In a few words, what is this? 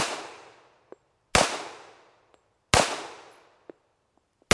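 pistol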